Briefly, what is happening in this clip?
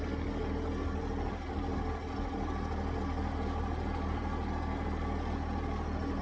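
John Deere compact tractor engine running steadily at an even pitch while the tractor is driven.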